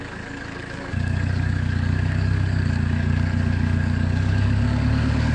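Lada Niva engine idling, then picking up revs sharply a little over half a second in and running steadily, a touch louder towards the end, as it works against the bog on low-pressure tyres.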